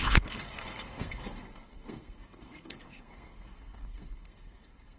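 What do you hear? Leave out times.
Water rushing and splashing along the hull of a Star keelboat sailing heeled, with wind buffeting the microphone.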